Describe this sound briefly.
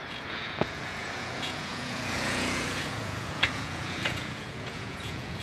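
Steady rumble of road and wind noise from riding along a street.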